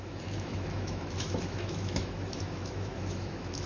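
Fingers rubbing and patting thick spice paste onto raw chicken, giving light, scattered wet clicks, over a low steady hum.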